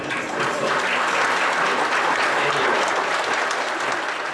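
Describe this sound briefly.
Congregation applauding.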